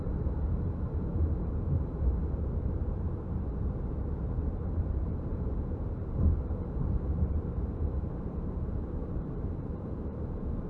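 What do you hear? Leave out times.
Stadler Variobahn low-floor tram running along the line: a steady low rumble of wheels and running gear, with a faint steady whine over it.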